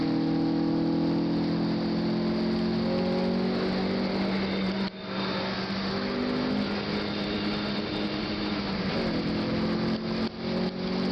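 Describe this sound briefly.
Honda Civic engine heard from inside the cabin, pulling hard at speed with its pitch slowly climbing and shifting, over wind and tyre noise.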